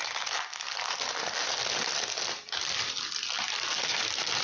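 Clear plastic packaging crinkling and rustling as it is handled and opened, with many small crackles.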